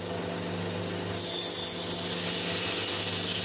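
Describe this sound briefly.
Pegas fine-cut bandsaw running.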